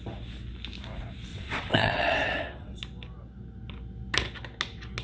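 Slack drive chain of a Kawasaki Ninja ZX-10R being worked up and down with a flat tool, slapping in a quick run of sharp clacks near the end. The chain is too loose and needs tightening. A brief rustle about one and a half seconds in.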